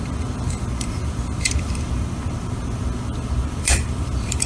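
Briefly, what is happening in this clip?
Small scattered clicks and ticks of a screwdriver working the screws out of a Harley-Davidson Milwaukee-Eight timing cover, metal on metal.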